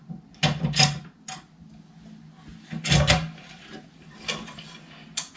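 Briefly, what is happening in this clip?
Small metal hardware being handled: a washer and screw picked up and fitted into a metal frame by hand. It gives scattered clicks and taps.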